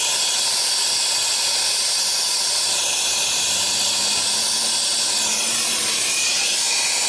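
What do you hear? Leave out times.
Brazing torch flame hissing steadily as copper refrigerant line joints at a compressor are brazed.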